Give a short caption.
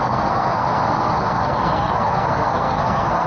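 Steady noise of heavy motorway traffic, with a faint, high trilling of small songbirds over it a few times.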